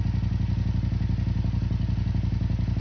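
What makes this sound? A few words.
motorcycle engine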